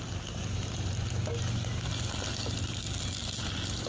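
Noodles frying in a wok, a steady sizzle with small crackling pops throughout, while a wooden spoon stirs them.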